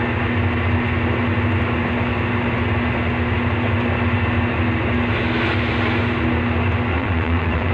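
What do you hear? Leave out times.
Pot of sopas (milky chicken noodle soup) boiling: a steady hiss with a low hum underneath.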